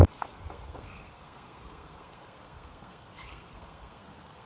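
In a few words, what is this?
birds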